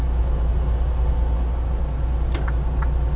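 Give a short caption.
Steady low drone of a semi-truck's diesel engine and road noise heard inside the cab at highway speed.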